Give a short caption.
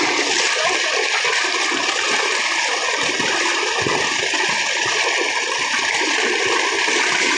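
Steady rushing and splashing of water: a strong jet gushing from an irrigation pipe into a concrete farm tank full of bathers, with water pouring out through the tank's outlet pipes.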